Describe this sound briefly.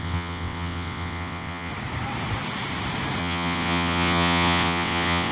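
Sea surf breaking and washing over the shore, a steady rushing noise that swells and eases.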